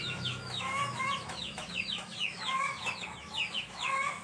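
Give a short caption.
Chickens clucking.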